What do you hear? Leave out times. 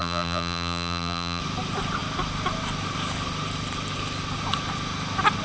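A flock of chickens clucking softly now and then, with a few short sharp calls later on.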